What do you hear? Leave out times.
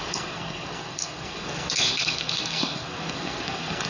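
Handling of a cardboard parcel and a large pair of metal scissors on a tiled floor: a few sharp clicks and taps.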